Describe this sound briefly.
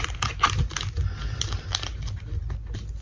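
Trading cards handled and flipped through by hand.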